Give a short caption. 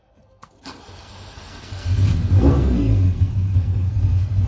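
Fiat Uno 1.6R's naturally aspirated four-cylinder, fitted with a 288 Bravo camshaft and FuelTech FT300 injection, running and being blipped.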